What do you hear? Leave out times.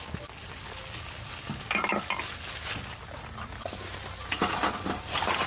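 A utensil stirring in a cooking pot, clattering and knocking against it in irregular bursts.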